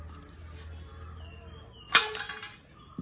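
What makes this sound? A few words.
steel plate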